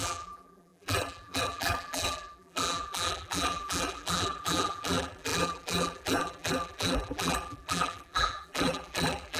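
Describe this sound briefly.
A hammer striking a steel race-and-seal installer, driving a new wheel-bearing race into the hub of a disc brake rotor. Two separate blows.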